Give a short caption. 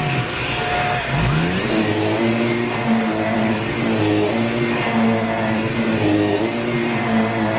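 Vacuum cleaner running steadily and loudly, with a high steady whine in its noise.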